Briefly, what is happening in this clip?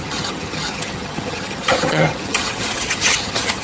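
Paper rustling and crinkling in short crisp bursts as a folded paper cut-out template is opened up and handled, with a sharp tap.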